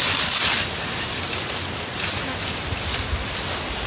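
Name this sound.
insect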